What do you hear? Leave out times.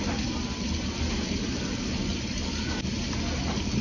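Close-miked eating sounds: a plastic spoon scooping and scraping through a dry, powdery white food in a plastic tub, with dense crackling.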